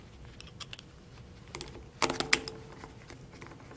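Light clicks and taps of small steel screws and a T-handle hex key being handled on a wooden workbench. Two sharper metallic clinks with a brief ring come a little past halfway.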